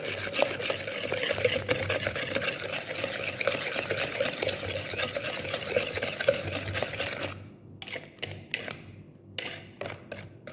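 Wire balloon whisk beating a runny egg mixture in a plastic bowl: fast, continuous rattling and scraping of the wires against the bowl for about eight seconds, then a few slower, separate strokes.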